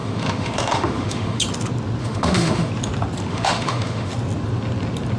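Sips of a soft drink through a straw from a paper cup, heard as a handful of small, scattered clicks and mouth noises over a low steady hum.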